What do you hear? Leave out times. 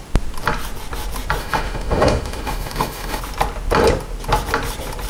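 Paper towel wiping over a toy car's wheel and metal axle in a series of short rubbing strokes.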